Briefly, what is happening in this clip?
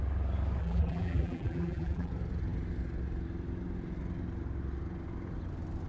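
Road traffic: motor vehicles running and passing.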